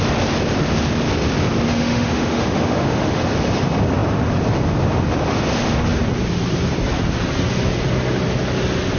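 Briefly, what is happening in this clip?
Rigid inflatable boat underway, its engine running steadily under heavy wind buffeting on the microphone and the rush of water.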